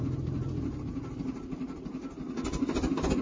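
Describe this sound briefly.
Small narrow-gauge locomotive's engine running steadily as it travels along the track, heard from the open cab.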